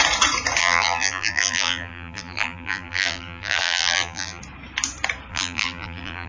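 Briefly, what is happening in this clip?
Computer keyboard keys clicking in irregular spurts.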